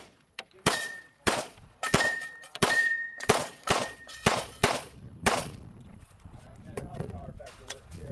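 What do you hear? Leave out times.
Glock 34 9mm pistol fired in fast strings, dozens of shots in all, with steel targets ringing when hit.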